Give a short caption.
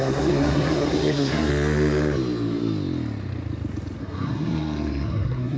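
YCF Bigy pit bike's single-cylinder four-stroke engine revving hard as it accelerates past.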